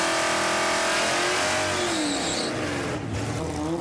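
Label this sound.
race car engine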